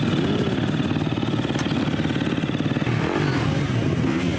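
Dirt bike engine running, its revs rising and falling a couple of times with blips of the throttle.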